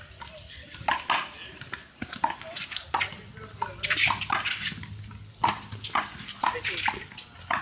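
One-wall handball rally: a small rubber handball smacking off gloved hands and the concrete wall, a string of sharp slaps about half a second to a second apart.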